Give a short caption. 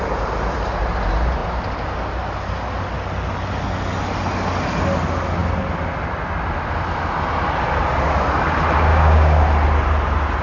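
Lorries and cars passing one after another on a busy road, the tyre noise swelling and fading with each pass, over the low rumble of heavy lorry diesel engines.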